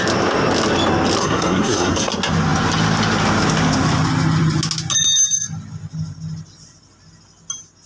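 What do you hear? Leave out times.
Hand ratchet wrench clicking and clanking on the propeller shaft's flange bolts, metal on metal, for most of the time.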